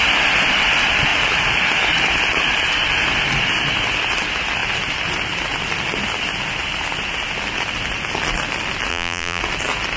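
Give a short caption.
Steady rain falling on a wet street, a continuous hiss with scattered drop ticks.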